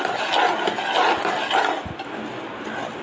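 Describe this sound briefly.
A metal spoon beating thick besan batter in a metal pot.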